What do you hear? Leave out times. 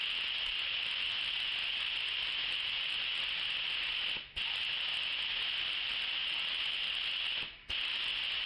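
Compressed air hissing steadily out of a paint spray gun held open on the trigger, air only with no paint loaded, while the inlet pressure is set to about 2 bar.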